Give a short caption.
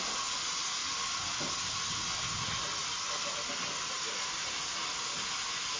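Steady hiss of steam escaping from a standing LBSCR Stroudley Terrier tank locomotive in steam.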